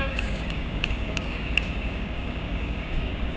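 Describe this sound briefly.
Outdoor tennis-court ambience between points.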